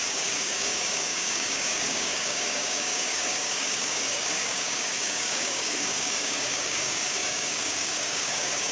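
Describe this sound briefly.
Steady machinery noise of a running bottled-water filling and conveying line: a continuous, even whir and hiss with no breaks.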